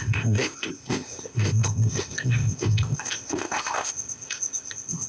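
Chewing crunchy fried snacks close to the microphone: soft crunches and mouth clicks. A faint, fast, even high ticking runs underneath from about one and a half seconds in.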